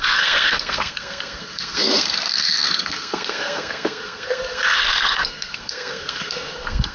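Spinning reel clicking and ratcheting in short bursts as a big lake trout is played on the line. A dull thump comes about six and a half seconds in.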